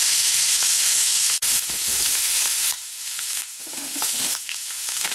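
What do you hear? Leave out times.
Salmon steaks frying in olive oil and melting butter: a steady sizzle.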